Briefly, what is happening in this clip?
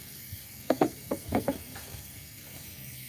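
Aerosol carbon cleaner hissing as it is sprayed through a car fuel injector to flush its nozzle holes.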